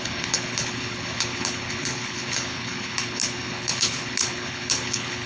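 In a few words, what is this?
paper handling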